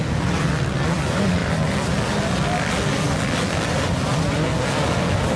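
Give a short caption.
A large pack of off-road racing motorcycles running together on sand, many engines revving at once in a continuous loud din. Their pitch keeps rising and falling as riders work the throttle up the dune.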